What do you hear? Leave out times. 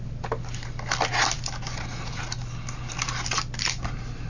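The wrapper of a baseball card pack being torn open and crinkled: a few short separate rips.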